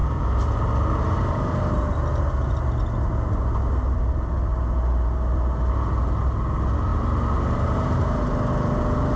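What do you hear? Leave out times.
Ford Mustang's engine working hard through an autocross run, heard from inside the cabin, its pitch rising and falling as the throttle opens and closes.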